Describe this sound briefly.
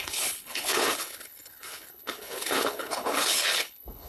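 Shrink-wrapped wooden model ship kit being handled.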